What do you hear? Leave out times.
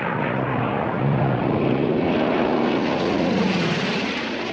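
North American B-25 Mitchell's two Wright R-2600 radial engines at high power in a very low, fast pass.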